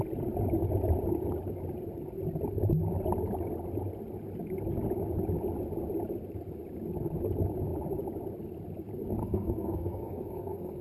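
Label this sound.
underwater ambience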